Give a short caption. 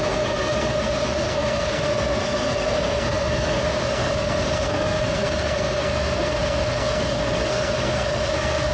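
TIG welding arc on thin stainless steel, a steady hiss with a constant hum underneath, as a T-joint is welded with filler rod.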